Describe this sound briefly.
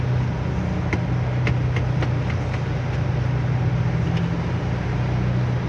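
Steady low hum of a car's engine and road noise heard inside the cabin while moving slowly in heavy traffic.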